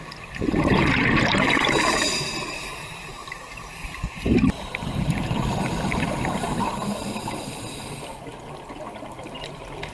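Scuba regulator breathing heard underwater: a loud gush of exhaled bubbles about a second in, a short burst near the middle, then quieter bubbling that fades away.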